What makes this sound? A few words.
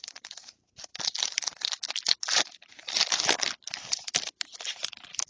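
card pack wrapper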